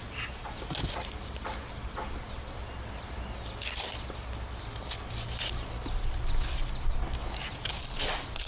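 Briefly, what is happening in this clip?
A small knife peeling onions by hand: scattered sharp clicks and crackles as the blade cuts and tears the dry, papery onion skins.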